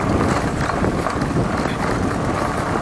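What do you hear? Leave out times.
Giant Talon 3 hardtail mountain bike being ridden on a trail: a steady rush of tyre and wind noise on the microphone, with scattered clicks and rattles from the bike.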